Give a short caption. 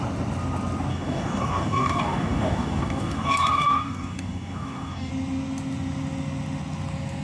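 Excavator's diesel engine running steadily while it works logs out of a river.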